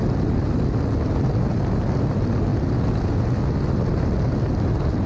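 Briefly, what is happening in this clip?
Light aircraft's piston engine and propeller running steadily in flight, with a constant rush of airflow past the wing, heard from under the wing.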